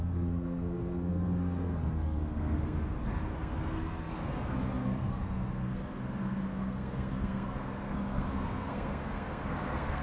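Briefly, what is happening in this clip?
Street traffic: a vehicle's engine idling close by with a low steady hum.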